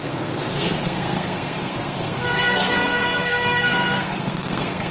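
Street traffic with scooter engines running close by; about two and a half seconds in, a vehicle horn sounds steadily for about two seconds.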